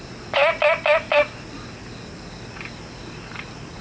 樹蛙亭, Puli Township - Frogs chirping
Frogs chirping
Zoom H2n MS+XY